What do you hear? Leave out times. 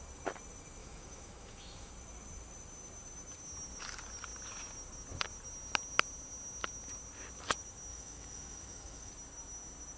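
Insects singing as a steady, high-pitched drone.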